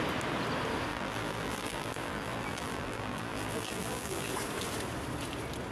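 Steady city street noise with traffic in the background. From about one and a half seconds in, paper and a plastic wrapper crinkle and crackle as they are picked up off the pavement, with one louder crackle near the middle.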